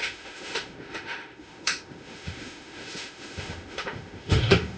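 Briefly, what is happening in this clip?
Knocks, thuds and clatters of things being moved and put away while tidying an RV, with cabinet doors opening and closing. About a dozen sharp knocks come at irregular intervals.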